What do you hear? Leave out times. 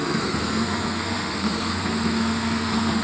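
Caterpillar hydraulic excavator's diesel engine running steadily while digging and lifting a loaded bucket.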